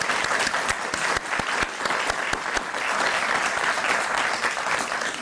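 Audience applauding: a steady mass of hand claps that tapers off at the end.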